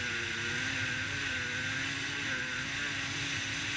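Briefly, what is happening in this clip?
Dirt bike engines idling.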